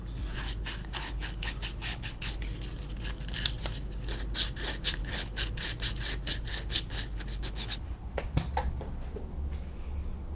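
A hand tool worked quickly back and forth, making rhythmic rubbing strokes at about three or four a second. The strokes stop about seven and a half seconds in, followed by a few light clicks.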